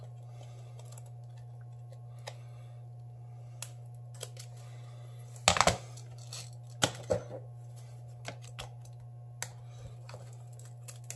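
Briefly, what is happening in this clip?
Thin metal pry blade scraping and clicking against the glass and frame of a Samsung Galaxy S7 Edge as its strongly glued display is pried up: scattered scrapes and sharp clicks.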